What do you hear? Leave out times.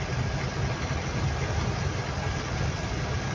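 Truck engine running at a steady low drone while driving, with road noise, heard from inside the cab.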